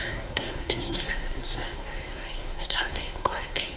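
Close-up whispering with soft brushing: a makeup brush swept over the ear of a 3Dio binaural ASMR microphone, in short hissy strokes.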